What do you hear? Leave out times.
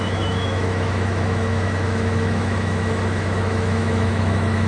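Steady low rumble of heavy engines running.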